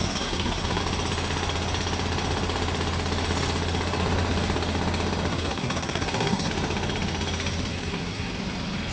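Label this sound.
jackhammer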